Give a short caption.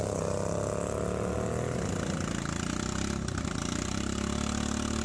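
Racing riding lawn mower engines running hard.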